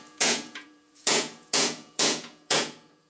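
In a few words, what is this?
hammer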